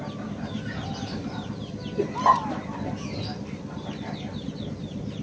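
Birds chirping over and over in short falling notes, with one short, louder call about two and a half seconds in.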